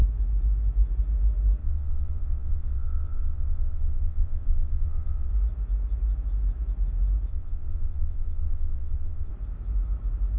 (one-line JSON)
{"title": "Lithuania, Kloviniai, cell tower's cable", "date": "2013-07-03 14:40:00", "description": "cell tower's support cable recorded with contact microphones", "latitude": "55.51", "longitude": "25.64", "altitude": "132", "timezone": "Europe/Vilnius"}